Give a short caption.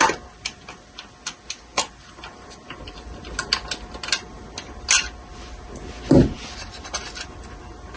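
Hand screwdriver backing small screws out of a hard plastic tablet cradle: scattered light clicks and ticks of metal on plastic and of handling the plastic housing.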